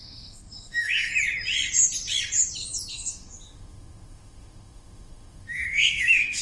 Blackbird in summer
A blackbird doing its thing in my garden this morning.
Sound Devices MixPre3 with FEL Pluggy XLR mics.
bird, birdsong, blackbird, england, english, field-recording, garden, loop, loopable, nature, uk